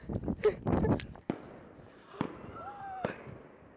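Fireworks going off: a few sharp cracks about a second apart, with shouting voices at the start.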